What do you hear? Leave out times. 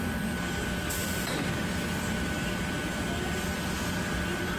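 Steady hum of a Biesse Rover A CNC router line's machinery running, with a few steady whining tones under it.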